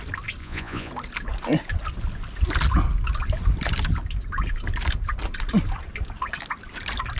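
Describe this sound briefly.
Water trickling and lapping around a small wooden outrigger boat, over a steady low rumble, with scattered small clicks and knocks from handling a caught fish.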